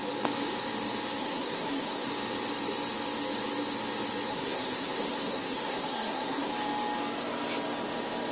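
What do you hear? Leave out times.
A steady mechanical hum and hiss of running machinery.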